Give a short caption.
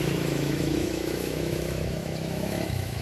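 A motor vehicle engine passing by.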